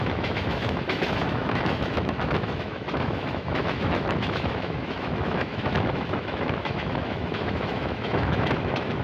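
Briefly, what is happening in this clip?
A moving passenger train heard from the side of its coach: a loud, steady rumble of steel wheels running on the rails, dotted with many sharp clacks. Wind buffets the microphone.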